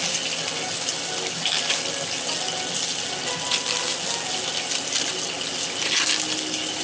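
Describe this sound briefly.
Steady rush of running water in a kitchen.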